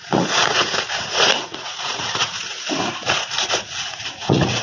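Plastic wrap crinkling and tearing in irregular rustles as it is pulled off by hand, with the odd knock of the metal parts being handled.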